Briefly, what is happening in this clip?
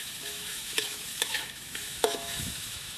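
Metal spatula scraping and clanking against a steel wok as vegetables are stir-fried, over a steady sizzle of frying.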